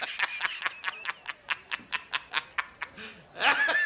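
A man laughing hard and uncontrollably. A high-pitched shriek gives way to rapid, even bursts of 'ha', about five a second, and a second high wail comes near the end.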